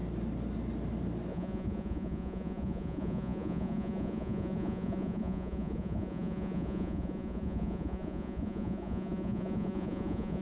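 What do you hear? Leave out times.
Twin radial piston engines of a Douglas DC-3 running steadily on final approach to landing, heard from inside the aircraft as a deep, even drone.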